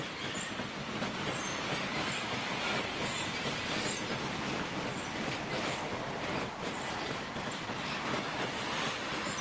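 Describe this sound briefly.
Freight train wagons rolling past, wheels clattering steadily over the rail joints.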